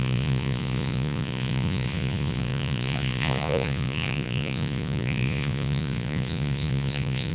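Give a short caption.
Birds chirping repeatedly over a steady low rushing background.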